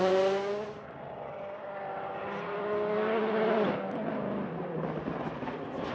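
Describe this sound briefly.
Ford Fiesta WRC rally car's 1.6-litre turbocharged four-cylinder engine revving hard and lifting off again and again as the car drives past at rally speed several times, its note climbing and dropping with each gear change.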